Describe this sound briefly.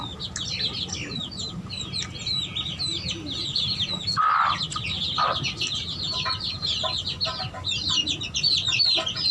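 A flock of chicks peeping without pause in rapid high chirps, with a hen's low cluck now and then and a few brief knocks.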